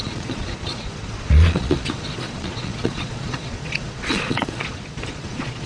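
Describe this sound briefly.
Eating sounds: a person chewing and working rice and fish curry by hand on a steel plate, with small scattered clicks and rustles.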